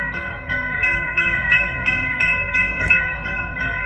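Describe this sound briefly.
Level-crossing warning bells ringing in a fast, steady repeating pattern while the gates are down.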